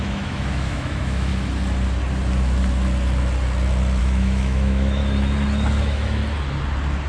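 A motor vehicle's engine running steadily, with a deep rumble of road noise. It cuts off suddenly near the end.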